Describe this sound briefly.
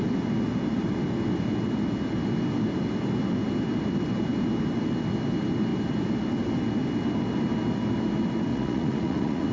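Steady in-flight cabin noise of a Boeing 737-800: a constant low rush of airflow and jet engine hum, with a thin high whine held over it throughout.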